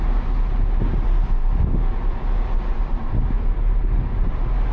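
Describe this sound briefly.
Subaru Impreza cruising at highway speed, heard from inside the cabin: a steady low rumble of tyre and wind noise with a few brief surges.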